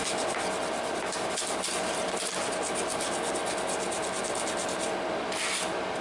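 Small wire brush scrubbing a stainless steel chef's knife blade in quick repeated scratching strokes, with a few louder scrapes, working off sticky tape adhesive softened with acetone.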